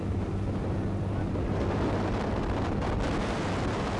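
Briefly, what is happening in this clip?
Long-tail boat engine running steadily at speed, a constant low drone, under wind buffeting the microphone and water rushing past the hull.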